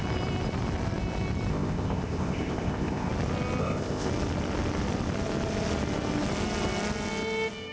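DJI Phantom 2 quadcopter's brushless motors and propellers buzzing steadily, with several whine tones that shift in pitch, heard close up from the GoPro mounted on the drone. The sound dips and drops out briefly near the end.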